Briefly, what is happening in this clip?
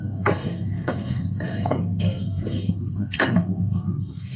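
A slotted spatula stirs and scrapes mutton and fried bitter gourd in an aluminium pot, knocking against the pot several times.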